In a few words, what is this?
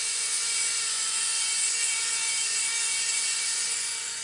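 nail drill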